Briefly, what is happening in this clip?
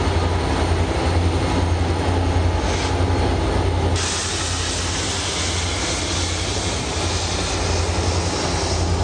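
Norfolk Southern SD40E rear helper locomotives' diesel engines running with a steady low drone, over the rumble of wheels on rail.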